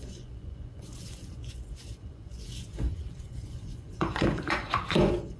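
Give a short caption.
Gloved hands handling a new smartphone, its charger and the packaging.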